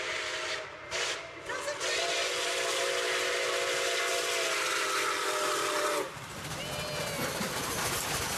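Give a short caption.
Nickel Plate Road 765, a 2-8-4 Berkshire steam locomotive, sounding its multi-chime steam whistle in long blasts with a brief one between, the pattern of a grade-crossing signal.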